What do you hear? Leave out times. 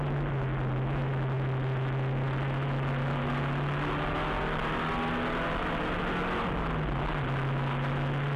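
Racing engine heard from an onboard camera, running hard at a high, steady note that is very loud.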